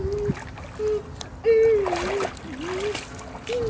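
A voice humming a short, wavering tune in several broken phrases, with water splashing about halfway through.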